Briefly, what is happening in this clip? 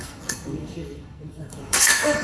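Steel épée blades clashing and scraping against each other in irregular runs of sharp metallic clinks.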